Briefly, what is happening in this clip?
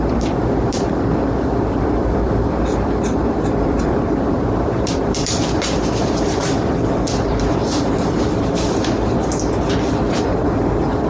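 Haircutting shears snipping the ends of long straight hair in a trim: a scatter of faint short snips.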